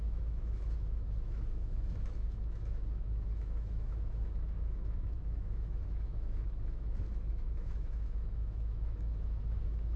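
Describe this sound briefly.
Steady, loud low rumble of an open-top double-decker bus on the move: wind over the open top deck and the drone of the engine and tyres.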